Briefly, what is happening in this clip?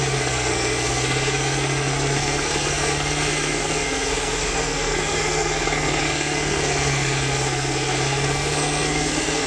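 Tub grinder grinding round hay bales: a loud, steady diesel engine drone over the grinding noise.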